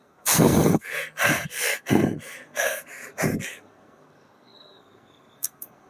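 A man breathing hard through a heavy flat dumbbell bench press: a quick run of about eight sharp, noisy puffs and gasps over some three seconds, then two short clicks near the end.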